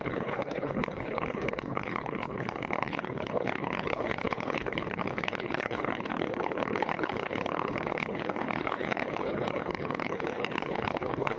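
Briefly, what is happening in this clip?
Continuous rattle and clatter of a GT Force Carbon mountain bike running fast down a rough dirt trail, thick with small knocks, mixed with wind rushing over a helmet-mounted action camera's microphone.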